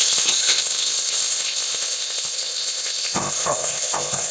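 Chopped onion sizzling in hot melted margarine in an enamel pot, a steady hiss. From about three and a half seconds in, a spatula stirring the onion adds a run of short scrapes and taps against the pot.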